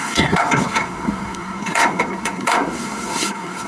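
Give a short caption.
A few sharp metallic knocks and clinks, each ringing briefly, from hands working on a Mi-28N helicopter's underwing rocket pods and stores, over a faint steady hum.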